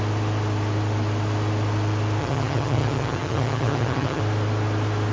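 Craftsman push mower's single-cylinder engine running steadily, then shut off near the end, its pitch dropping as it winds down.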